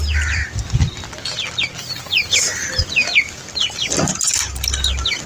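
Chickens clucking and calling, with many short, high, falling chirps throughout. About four seconds in comes a brief metallic rattle as the padlocked latch on the coop's wire-mesh door is handled.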